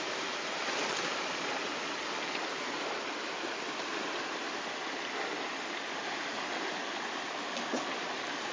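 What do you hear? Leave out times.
Steady, even rushing noise like running water, with a few faint clicks.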